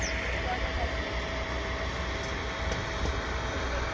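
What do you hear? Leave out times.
Tractor engine running steadily: a continuous low rumble with a faint steady tone above it and a few sharp clicks.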